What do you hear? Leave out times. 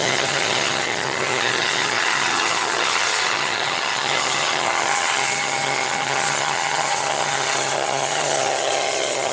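Big-block engine of a rail-frame pulling tractor running hard under load as it pulls the sled.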